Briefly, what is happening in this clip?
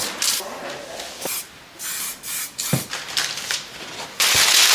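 Aerosol spray-paint can hissing in a series of short bursts.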